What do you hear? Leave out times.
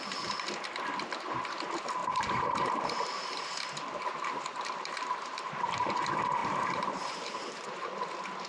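Scuba regulator breathing heard underwater.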